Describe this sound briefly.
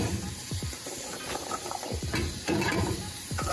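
Raw cubes of butternut squash being scooped by hand from a stainless steel bowl and dropped into a hot pot of curry base: irregular soft knocks and clatters of the cubes and the bowl, over a light sizzle.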